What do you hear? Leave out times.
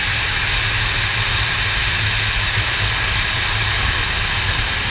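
Formula Yas 3000 race car running at speed: a loud, steady rush of noise.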